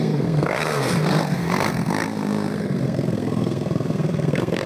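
Sport ATV (quad) engine revving up and down as it rides over dirt, then running at a steadier pitch, with a few short clatters near the end.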